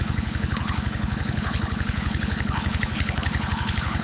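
An engine running steadily, with a fast, even pulsing beat.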